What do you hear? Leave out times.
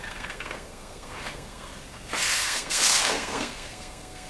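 Printed poster sheets being handled: a couple of light knocks.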